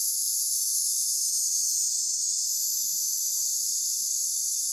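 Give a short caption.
Steady, high-pitched drone of an insect chorus, unbroken throughout.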